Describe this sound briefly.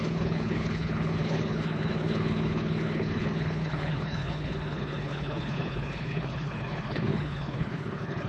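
2022 Triumph Street Twin's 900 cc parallel-twin engine running under way at a steady pitch.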